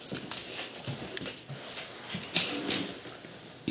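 Soft rustling and scattered light clicks of movement on a bed comforter. A brief louder rustle comes about two and a half seconds in, another just after, and a click near the end.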